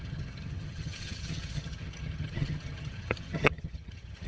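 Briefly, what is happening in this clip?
Mountain bike descending a dirt forest trail at speed: a steady low rumble of tyres and wind on the microphone, broken by sharp knocks and rattles from the bike over bumps.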